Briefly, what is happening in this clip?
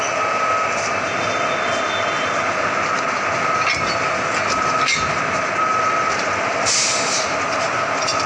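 A locomotive running close up.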